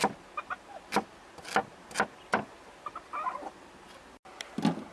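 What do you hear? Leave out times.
Cleaver chopping carrots on a wooden chopping block.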